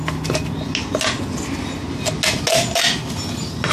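A thin aluminum soda can and its cut-out bottom being handled: a scattered string of light, sharp metal clicks and taps, a cluster of the louder ones in the latter half.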